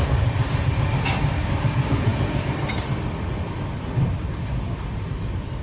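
A moving train carriage, heard from inside the coach: a steady low rumble of wheels on the track, with a few short knocks.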